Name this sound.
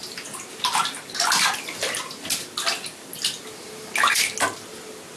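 water splashing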